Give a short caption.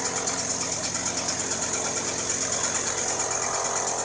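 Vardhman thresher running steadily, its fan blowing chopped straw and dust out through the spout: a continuous high hiss over a busy mechanical rattle.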